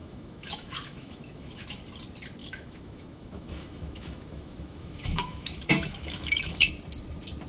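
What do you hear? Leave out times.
Water dripping and trickling in a stainless steel kitchen sink as freshly washed microgreens are drained in a mesh strainer, with scattered light clicks and knocks of handling.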